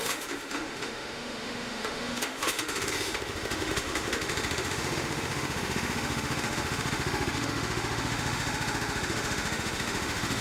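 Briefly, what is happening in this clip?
Honda 8 hp single-cylinder engine on a Wacker CT36A walk-behind concrete power trowel, running as the trowel's blades turn on a concrete floor.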